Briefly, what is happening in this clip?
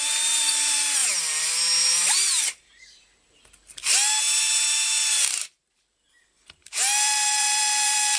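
Bosch drill-driver running in four short bursts, driving in the four bolts that hold a water pump's new plastic housing. In the first, longest run the motor's whine dips in pitch as the bolt loads it up.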